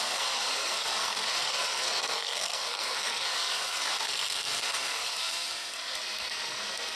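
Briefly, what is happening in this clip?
HO scale model train rolling past on its track.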